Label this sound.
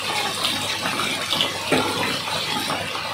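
frying oil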